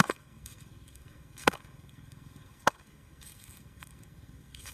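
Four sharp knocks, spaced unevenly over several seconds: a stick striking a hard, round object on the ground. The first knock is the loudest.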